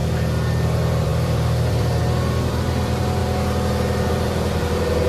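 A John Deere garden tractor's engine running steadily while the tractor is manoeuvred into place.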